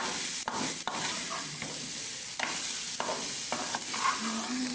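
Diced calabresa sausage with green pepper and onion sizzling in an aluminium frying pan while a metal spoon stirs it, with a steady hiss and several sharp scrapes and knocks of the spoon against the pan.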